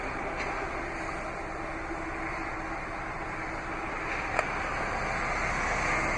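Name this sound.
background noise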